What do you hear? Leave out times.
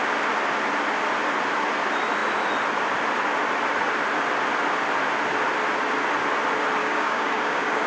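Steady, even hiss of room noise, with no distinct drinking or swallowing sounds standing out.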